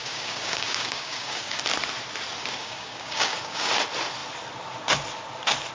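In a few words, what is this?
hand blade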